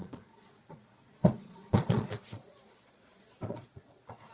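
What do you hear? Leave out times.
Wooden cutting boards being picked up and set down on a workbench: irregular knocks and clatter of wood against wood.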